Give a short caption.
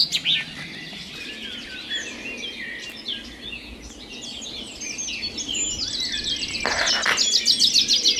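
Small birds singing in the background, a mix of short chirps and quick repeated trills throughout.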